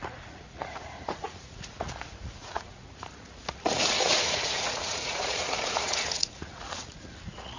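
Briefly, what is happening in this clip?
Footsteps and small knocks on dry ground.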